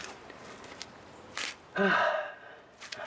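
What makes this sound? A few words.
sigh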